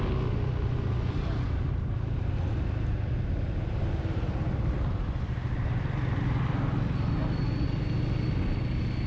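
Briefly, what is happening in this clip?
Motorcycle riding along a road: steady low engine and road rumble, with other vehicles swishing past a few times.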